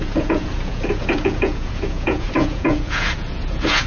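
A cloth rubbed by hand over a waxed, lacquered wooden platter: a quick run of short rubbing strokes, then two longer swishes near the end.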